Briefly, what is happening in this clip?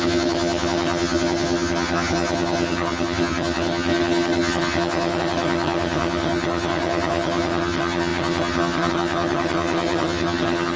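Stationary engine running steadily, driving a belt-driven table circular saw. The blade rips a mahogany board into planks, and its cutting hiss swells and fades as the board is fed through.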